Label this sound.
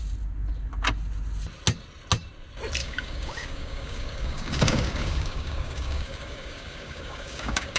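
chopsticks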